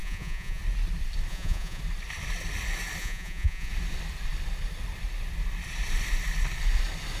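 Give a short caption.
Wind buffeting the microphone in a steady low rumble.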